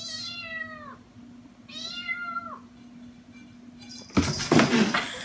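Kitten meowing twice, each a falling call about a second long, the second coming about one and a half seconds in. About four seconds in there is a brief, louder burst of clatter and rustling.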